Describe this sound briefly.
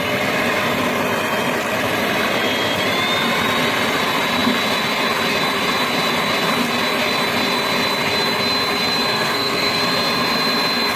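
Electric hand mixer switched on and running steadily, its twin wire beaters whisking raw eggs and sugar in a glass bowl.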